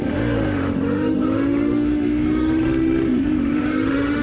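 Dirt bike engine under hard throttle as the front wheel lifts into a wheelie. The revs climb, drop briefly at a gear change just over three seconds in, then hold steady.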